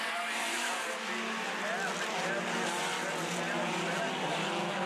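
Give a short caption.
A field of sport compact dirt-track race cars running together, several four-cylinder engines overlapping, their notes rising and falling as they work through the turns.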